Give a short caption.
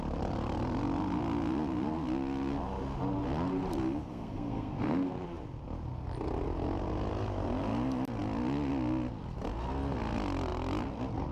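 Motocross bike engine heard up close from the bike, revving up and falling back again and again as the rider accelerates, shifts and brakes around the track.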